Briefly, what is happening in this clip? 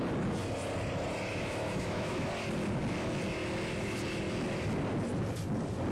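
Pickup truck engine running hard as the truck, stuck in deep wet snow, spins its light rear wheels trying to drive out. The sound is loud and steady.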